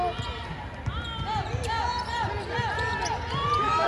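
A basketball being dribbled on a hardwood court, with sneakers squeaking repeatedly as players run and cut.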